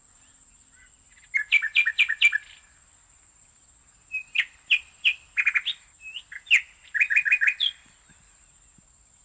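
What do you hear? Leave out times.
A songbird singing in about seven bursts of quick, repeated chirping notes.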